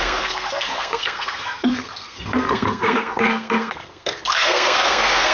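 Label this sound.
water pouring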